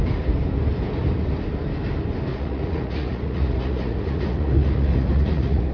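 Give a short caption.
New York City subway train running at speed, heard from inside the car: a loud, steady rumble of wheels on the rails.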